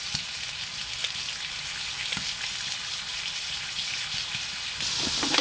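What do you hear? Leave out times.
Meat sizzling as it fries in a pan, a steady sizzle that grows louder.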